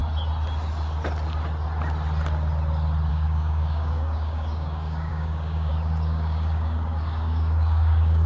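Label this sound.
vehicle engine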